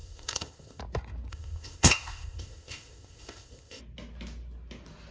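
Wire whisk clicking and scraping against a mixing bowl as heavy cream is whipped by hand, in quick irregular strokes. One sharp knock about one and a half seconds in, louder than the rest.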